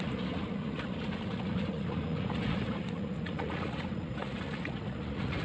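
Steady rush of river water with a low steady hum underneath, and scattered light drips and splashes as a lift net is raised out of the water.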